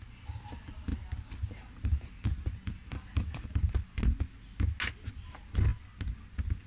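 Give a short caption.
Screw being driven by hand with a screwdriver through a cupboard hinge plate into a wooden dowel that plugs the old hinge hole. It makes irregular clicks and small knocks from the tool and the hand working it.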